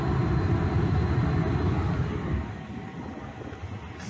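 Greenheck gas-fired make-up air unit running at maximum high fire: a steady rumble of burner and blower that gets noticeably quieter about two and a half seconds in.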